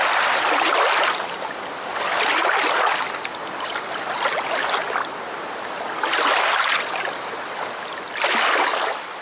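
Water washing in regular swells, one surge of rushing noise about every two seconds, like small waves lapping.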